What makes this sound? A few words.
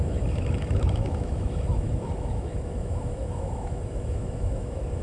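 bird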